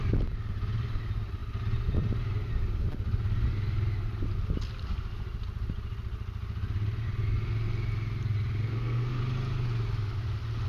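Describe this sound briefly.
ATV engine running under load as the quad climbs a steep slickrock ledge, its pitch rising and falling with the throttle.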